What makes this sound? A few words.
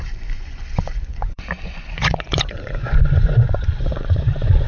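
water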